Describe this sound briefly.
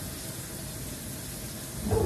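Kitchen faucet running steadily into a stainless steel sink.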